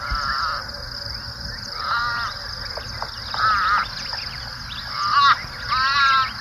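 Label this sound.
animal call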